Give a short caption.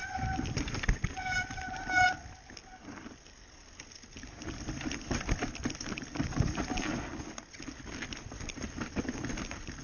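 Downhill mountain bike rattling and clattering over a bumpy snow-covered trail, with tyre rumble and wind rushing past a handlebar-mounted camera, louder and quieter in stretches.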